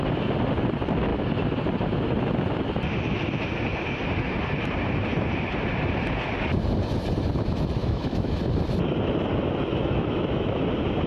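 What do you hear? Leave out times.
Wind buffeting the microphone over the steady running noise of a passenger train, heard from an open carriage window.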